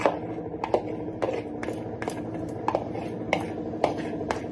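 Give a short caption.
A steel spoon knocks, clinks and scrapes against a plastic bowl and the rim of a steel pot as thick batter is scraped out onto cauliflower.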